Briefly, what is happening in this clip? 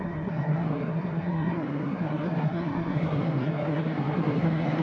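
Long JR Freight container train rolling across a steel girder railway bridge: a loud, steady rumble of wheels on rail.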